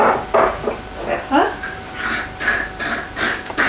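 A baby making short vocal sounds: coos and little squeals, some rising in pitch. These are mixed with short, scratchy shakes of a salt or pepper shaker being sprinkled over her.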